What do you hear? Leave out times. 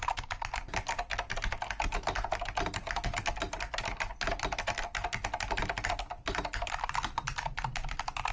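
Continuous fast typing on an NTC KB-5181EN keyboard with vintage Alps SKCM Salmon clicky switches: a dense run of sharp keystroke clicks. The board is heard both bare on its metal mounting plate and fitted in its thick plastic case with a metal back panel, which damps the switch sound.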